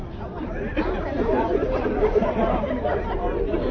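Many people chattering at once, indistinct overlapping voices that grow louder about a second in.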